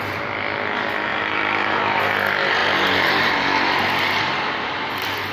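Electric arc welding on a steel grill gate: the arc gives a steady sizzling crackle over a low hum, easing off near the end.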